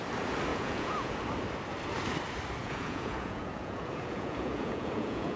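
Small sea waves washing steadily onto the shore, with wind buffeting the microphone.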